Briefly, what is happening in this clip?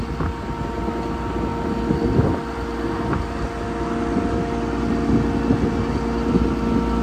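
Bucket truck's Cummins diesel running with the hydraulic pump driving the Altec boom as the upper boom unfolds: a steady hum with a few held tones. Wind gusts on the microphone now and then.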